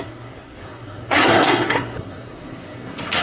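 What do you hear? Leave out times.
Steel cookware and utensils being handled on a gas stove: a few sharp metallic knocks.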